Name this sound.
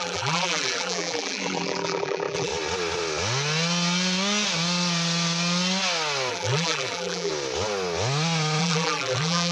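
chainsaw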